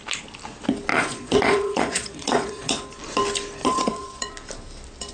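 A spoon knocking and scraping in a bowl, several knocks leaving the bowl ringing briefly, amid close-up chewing and eating sounds.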